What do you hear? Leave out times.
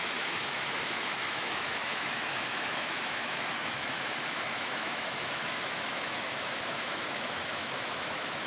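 Small waterfall and the rocky stream below it: a steady, even rush of falling and running water.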